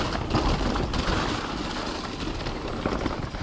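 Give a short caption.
E-mountain bike riding fast down a rough, wet trail: a continuous rumble of tyres and wind on the microphone, broken by many knocks and rattles from the bike over bumps.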